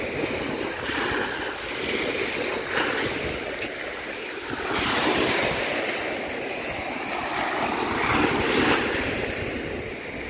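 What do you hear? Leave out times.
Small waves lapping and breaking on a sandy beach.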